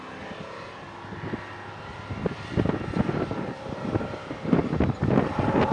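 Land Rover-based competition off-road car's engine revving hard under load, growing steadily louder as it approaches, with repeated thumps and clatter as it bounces over rough ground.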